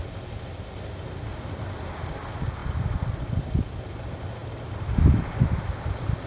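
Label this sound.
songbird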